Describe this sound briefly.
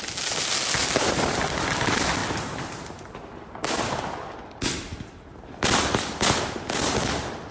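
Diwali fireworks and firecrackers going off.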